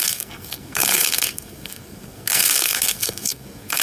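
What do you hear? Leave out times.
Hands squeezing and pressing slime, mostly a bowl of clear blue slime.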